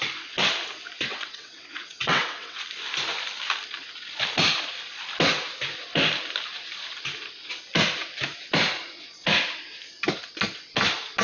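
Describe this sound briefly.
Repeated chopping and knocking strikes on fresh-cut wood poles as a scaffold frame is built.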